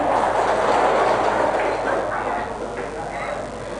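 Audience applauding, the clapping gradually dying away.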